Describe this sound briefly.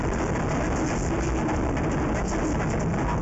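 Rally car engine under hard acceleration.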